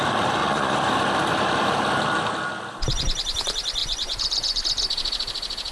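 Heavy machinery engine running steadily, fading out about three seconds in. Then a thump and a high, rapid trill lasting about three seconds.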